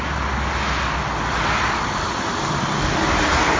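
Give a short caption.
Road traffic passing.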